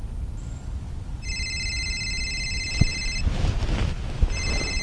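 Mobile phone ringing twice, each ring a trilling tone about two seconds long with about a second between them. A rustle comes between the rings, and wind rumbles on the microphone underneath.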